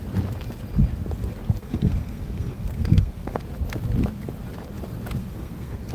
Soundscapes > Urban
walking as a group at campus, recorded with a Samsung Galaxy a55.
footsteps, walking, traffic